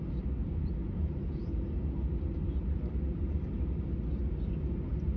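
Steady low rumble inside the cabin of an Airbus A320 airliner, its engines running at idle as it taxis after landing.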